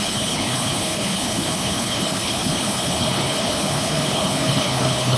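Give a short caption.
Belt-driven horizontal band saw running steadily in a sawmill: a continuous high hiss and whine from the blade and drive.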